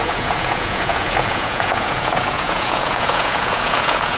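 Car tyres rolling slowly over an unpaved gravel road, heard from inside the car: a steady crackling hiss with scattered small pops over a low rumble.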